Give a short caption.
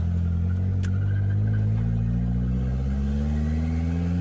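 Nissan Hardbody pickup's engine accelerating hard and shifting up through the gears: the revs climb steadily in each gear and drop sharply at each of about four upshifts.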